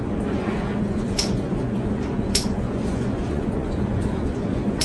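52-inch Hunter Westminster ceiling fan running, its motor giving a steady low hum, with four sharp clicks at irregular moments.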